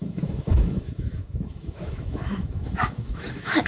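A dog vocalizing during rough play with a person on a bed, with a low rumbling run of sounds and short whines, and one thump about a second in.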